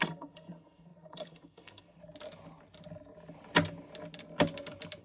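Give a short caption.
Hand-cranked Stampin' Cut & Emboss die-cutting machine rolling a die-and-plate sandwich through its rollers.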